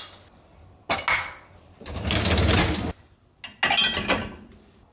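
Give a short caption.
Kitchen work: a string of separate clinks, knocks and scrapes of dishes and utensils being handled.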